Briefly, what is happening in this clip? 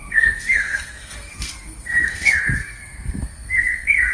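A bird calling over and over.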